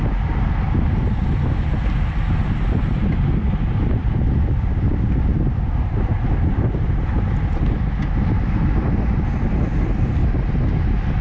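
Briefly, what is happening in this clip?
Steady rush of wind buffeting the microphone of a camera on a road bike riding at about 25 mph.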